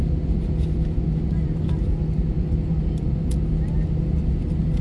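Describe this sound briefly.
Steady low drone in an Airbus A320neo cabin before takeoff, with the engines running and a few constant hum tones under it; the level holds even with no spool-up.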